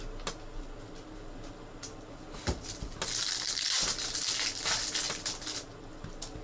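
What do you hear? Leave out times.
Foil trading-card pack wrapper being torn open and crinkled by hand, with the cards inside sliding and clicking against each other.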